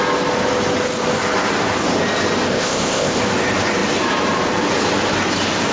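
Loud, steady machinery noise in a welding shop, with a steady hum that fades about a second in.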